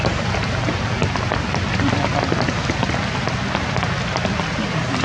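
Rain falling: a steady hiss with irregular, sharp drops landing a few times a second.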